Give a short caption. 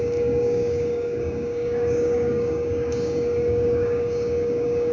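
A steady hum: one unchanging tone held throughout over a low rumble, with a couple of faint clicks.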